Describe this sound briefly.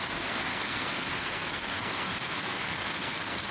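Steady rush of a mountain spring's water cascading down over rocks.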